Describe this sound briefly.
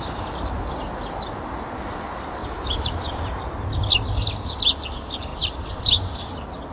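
Small songbirds chirping.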